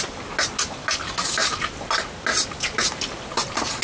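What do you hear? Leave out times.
Metal spoon clicking and scraping on a steel plate during a meal, a string of short, sharp clicks.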